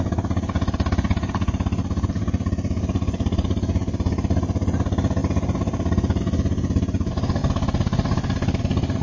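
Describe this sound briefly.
Boat engine on the river running steadily, a low, even drone that holds without a break.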